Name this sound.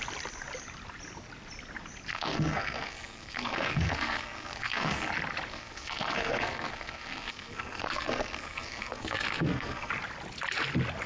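paddle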